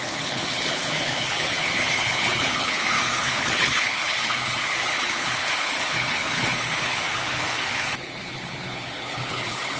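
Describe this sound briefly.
Model train running on the layout: a steady whir of the model locomotive's motor and wheels on the rails, with a few brief clicks.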